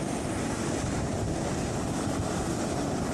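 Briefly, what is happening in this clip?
Rescue helicopter running on the ground with its main and tail rotors turning: a steady turbine and rotor noise with a strong high hiss.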